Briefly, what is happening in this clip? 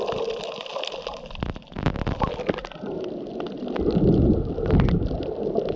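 Muffled underwater sound picked up through a camera's waterproof housing.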